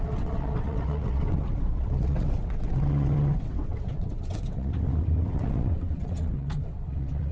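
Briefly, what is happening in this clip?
Bowler off-road rally car's engine heard from inside the cabin, driving hard over rough dirt, with many knocks and rattles.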